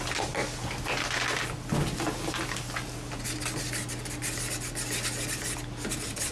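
Wooden stirring stick scraping quickly round a small cup of acrylic paint as Floetrol is mixed in, after a few knocks and a thud as the plastic Floetrol jug is handled and set down.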